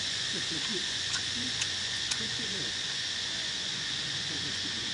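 Steady high-pitched chirring of insects, with a few faint ticks about one and a half seconds in.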